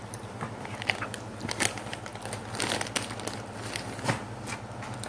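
A dog chewing and crunching a dry biscuit: scattered, irregular crisp cracks.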